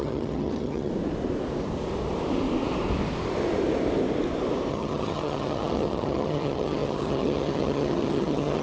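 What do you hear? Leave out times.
Ocean surf breaking and washing up the sand close by, a continuous rush that swells and eases with the waves.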